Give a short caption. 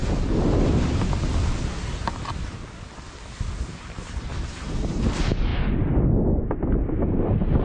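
Wind buffeting the microphone of a skier's head-mounted camera as the skis plane through deep powder, rumbling and hissing in swells with each turn.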